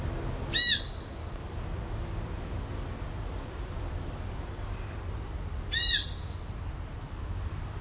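Jandaya parakeet giving two short, harsh squawks about five seconds apart, over a steady low rumble of city traffic.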